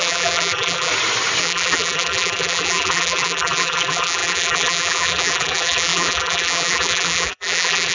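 Steady rushing of a shallow stream flowing over rocks, cutting out for an instant about seven seconds in.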